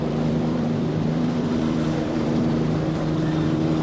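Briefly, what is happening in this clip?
Motorboat engine running at a steady, even pitch over a haze of wind and water noise.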